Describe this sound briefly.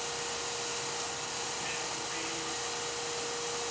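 GMP SG-1000/400 hydraulic surface grinder running with its spindle motor and hydraulic pump on and the table traversing: a steady whir with one constant hum-like tone.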